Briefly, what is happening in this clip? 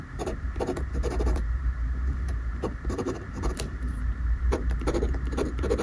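Fountain pen nib scratching across paper in runs of short, quick strokes as words are written out.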